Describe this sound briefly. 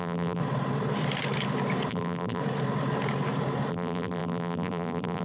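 A steady machine-like hum with a faint high tone. Over it, colored-pencil strokes scratch faintly on paper in short clusters, with a few light ticks of the pencil.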